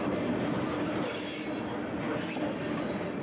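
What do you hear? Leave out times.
Freight train's grain hopper cars rolling past, a steady loud rush of steel wheels on rail with repeated clacks over rail joints and a steady wheel squeal running underneath.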